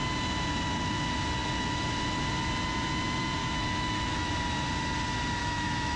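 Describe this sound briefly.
Cinelog 35 FPV cinewhoop drone's motors and propellers whining steadily at a high pitch over a rushing wash of noise.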